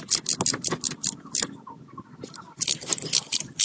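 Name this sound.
ratchet wrench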